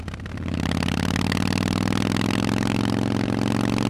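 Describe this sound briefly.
Harley-Davidson Forty-Eight's V-twin through a Vance & Hines exhaust, ridden on the road.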